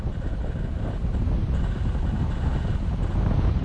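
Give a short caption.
Wind rushing and buffeting over the microphone of a paraglider in flight.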